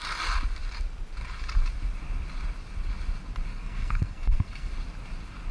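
Skis running over fresh snow with wind buffeting the microphone: a steady low rumble and snow hiss, with a brief hiss at the start and a couple of sharp thumps about four seconds in.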